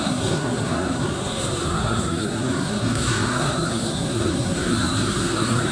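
Hose-fed gas torch burning with a steady rush as its flame is played along a 4 mm bituminous waterproofing membrane, melting its underside so it bonds to the concrete as the roll is pushed out.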